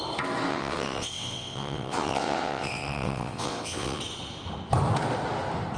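Squash rally: the rubber ball cracking off rackets and walls about once a second, with the loudest hit about four and a half seconds in, and rubber-soled court shoes squeaking on the wooden floor between shots. The court's hard walls give it a hollow echo.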